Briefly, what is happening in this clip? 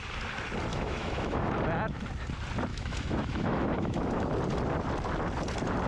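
Mountain bike riding fast down a rocky dirt trail, heard from a bike- or rider-mounted action camera. The airflow makes loud, continuous wind buffeting on the microphone, and under it the tyres crunch over dirt and stones and the bike clatters and knocks irregularly over the rough ground.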